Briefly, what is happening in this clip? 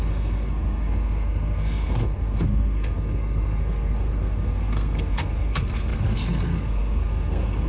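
Steady low rumble in a car's cabin, with scattered clicks and knocks.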